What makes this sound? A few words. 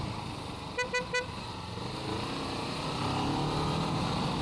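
vehicle horn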